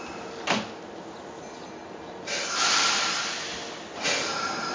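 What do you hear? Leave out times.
Kintetsu electric train at a station platform.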